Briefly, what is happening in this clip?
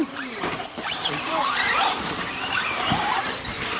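Electric motors of Traxxas Slash short-course RC trucks whining as they race.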